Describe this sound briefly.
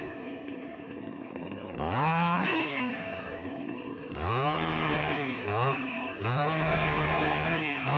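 Chainsaw revving up and falling back to idle over and over, about a dozen times, with some stretches held at full speed as it cuts pine wood.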